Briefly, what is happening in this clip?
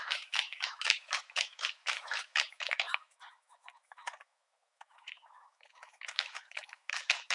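Paint roller working wet epoxy coating on a concrete floor.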